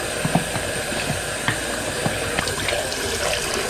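Tap water running steadily into a bathroom sink while a plastic Paterson film-developing tank is rinsed, with small knocks as the tank is handled; water pours out of the tank into the basin near the end.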